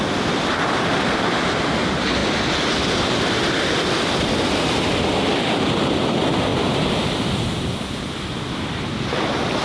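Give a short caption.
Ocean surf washing on a beach, with wind buffeting the microphone.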